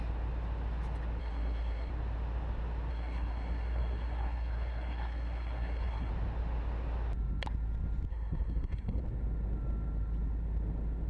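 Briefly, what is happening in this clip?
Wind buffeting a vehicle-mounted GoPro's microphone with a heavy low rumble, with clicks and knocks of hands handling the camera.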